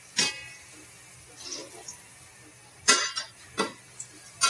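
Metal tongs clinking against a metal wok as frying saba banana halves are turned, a few sharp clicks spaced across a couple of seconds, some with a short metallic ring.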